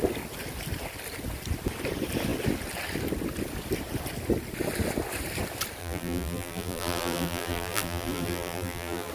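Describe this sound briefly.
Wind rumbling on the microphone, with sea water washing over rocks.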